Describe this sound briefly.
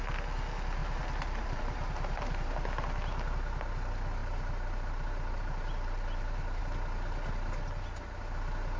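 Jeep Grand Cherokee engine idling, heard close to the exhaust.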